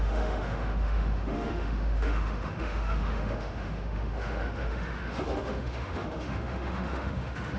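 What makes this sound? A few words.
freight train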